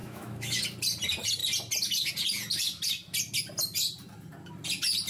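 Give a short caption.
Rosy-faced lovebirds chirping and chattering in short high notes, with bursts of wing flapping.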